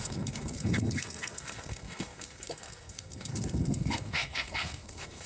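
A small dog romping in fresh snow: a busy run of short crunching and crackling sounds, with a few dull thumps.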